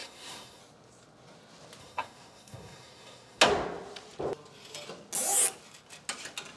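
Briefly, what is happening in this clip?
Electrical cables being handled and pulled through a metal distribution board: scattered rubbing, scraping and small clicks.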